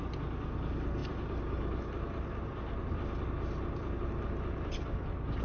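Steady low rumble aboard a small fishing boat at sea, with a few faint clicks.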